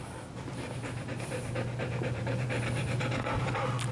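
An eight-month-old golden retriever panting rapidly and evenly, over a steady low hum.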